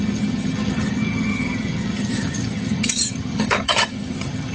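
A small glass bowl clinks against crockery as chilli powder is tipped from it and the bowl is put down. There is a short scrape about three seconds in, then two sharp clinks just before four seconds, over a steady low hum.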